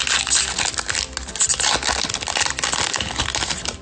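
Foil Pokémon booster pack crinkling and tearing as it is ripped open by hand: a dense run of crackles that dies down near the end.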